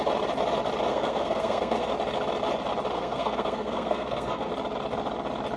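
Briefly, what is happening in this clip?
Mars FLAVIA Aroma single-serve brewer running steadily while it dispenses hot chocolate into a glass mug: a continuous mechanical hum from the machine's pump with a fast, even pulse.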